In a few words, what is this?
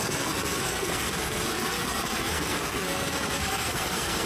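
waterfall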